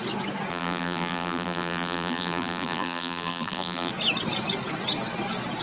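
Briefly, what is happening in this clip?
Wild birds giving many short, high chirps in scattered quick runs over a steady outdoor hiss, with a few sharp clicks.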